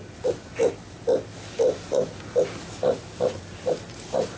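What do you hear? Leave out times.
Potbellied pig grunting.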